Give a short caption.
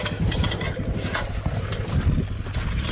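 Dirt bike engine idling with a steady low pulse, with scattered clicks and knocks over it.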